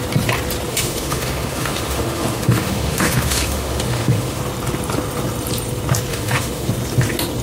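Wooden spoon stirring a wet batter of flour, eggs and oil in a plastic bowl, heard faintly: soft squelches and scattered light taps of the spoon against the bowl.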